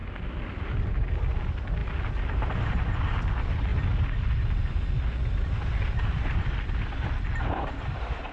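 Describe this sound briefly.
Mountain bike riding fast down a loose, rocky dirt trail: tyres crunching over gravel and the bike rattling, with wind buffeting the camera microphone as a heavy rumble. A few sharp knocks come from bumps.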